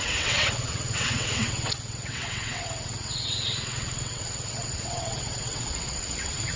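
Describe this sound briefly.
Insects droning in a steady high-pitched chorus.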